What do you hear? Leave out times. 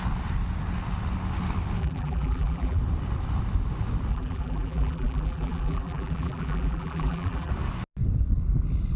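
John Deere 7810 tractor's six-cylinder diesel engine running steadily under load while pulling a 6 m spring-tine cultivator.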